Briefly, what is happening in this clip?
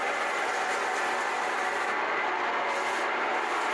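RIDGID K-60 sectional sewer machine running steadily, its motor turning the drain cable inside a clogged areaway drain line.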